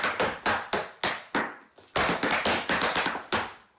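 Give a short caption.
Irish dance hard shoes drumming a fast treble reel on a hard floor: rapid clicks and strikes of the toe and heel.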